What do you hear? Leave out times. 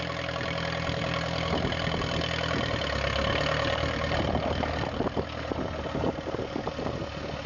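1957 International 350 tractor's 2.9-litre four-cylinder gasoline engine running steadily at low speed while the tractor is driven slowly.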